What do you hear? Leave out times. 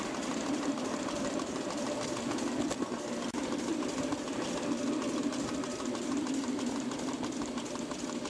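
Miniature 2-6-0 live steam locomotive running steadily along the track, a continuous rush of exhaust and steam with the clatter of its wheels on the rails.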